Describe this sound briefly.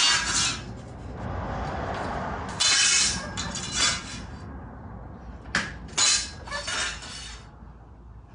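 Perforated steel angle iron being handled and cut with a long-handled cutter on concrete: irregular sharp metallic clanks and clinks, each with a short ring, the loudest ones in the first two-thirds.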